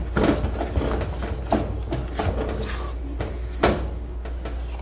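Spatula stirring and folding a thick brigadeiro mass in a pot: faint, irregular soft knocks and scrapes of the spatula against the pot, with a slightly louder knock nearly four seconds in.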